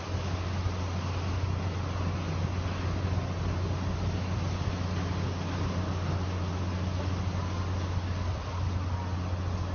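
Hurricane-force wind blowing hard and without a break, with driving rain: a constant low rumble under an even hiss.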